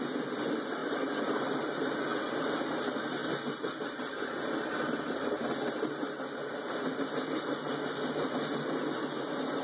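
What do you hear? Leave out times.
Freight train cars rolling past close by: steady noise of steel wheels running on the rails.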